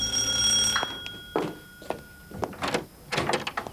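A bell-like ringing tone that fades out, then a series of sharp clicks and knocks of a house door being unlatched and opened.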